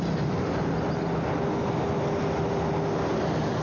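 Highway traffic: vehicles passing at speed close by, a steady rush of tyre and engine noise with a low hum running underneath.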